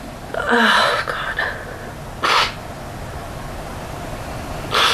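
A woman crying: a shaky, gasping sob about a second in, then two sharp sniffs, one in the middle and one near the end.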